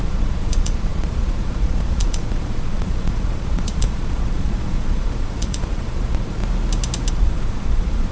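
Computer mouse button clicks, each a quick press-and-release pair of ticks, coming every second or two as the points of a line are placed, then a quicker run of clicks near the end. A low steady hum lies underneath.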